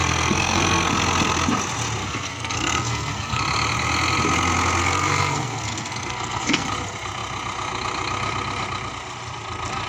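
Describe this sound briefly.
Belarus 510 tractor's diesel engine working under load to pull a heavily loaded trolley stuck in mud.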